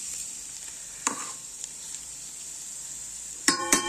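Egg and cabbage frying in an electric rice cooker's pot with a faint steady sizzle while being stirred. There is a light knock about a second in, then two sharp knocks near the end that ring on with a metallic tone: the spatula striking the pot.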